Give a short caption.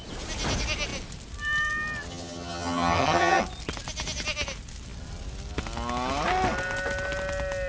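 Cattle mooing in a run of separate calls, mixed with higher, bleating calls.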